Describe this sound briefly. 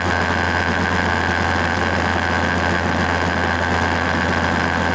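Motorcycle engine running at a steady cruise, with wind and road noise on the move. It holds a low, even drone with no revving or gear changes.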